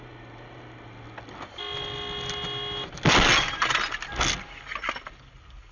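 Car crash: a vehicle horn sounds for about a second, then a loud collision with breaking glass about three and a half seconds in, a second hard impact a second later, and smaller clattering hits as it dies away.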